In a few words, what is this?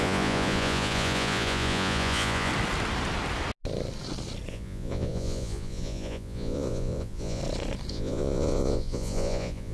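cat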